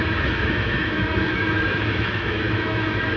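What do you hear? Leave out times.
Freight train of black tank cars rolling past close by: a steady rumble of steel wheels on rail, with a steady high ringing tone over it.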